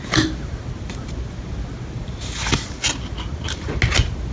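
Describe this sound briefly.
Topps baseball cards being flipped one at a time through a stack in the hands: short, sharp card-on-card snaps.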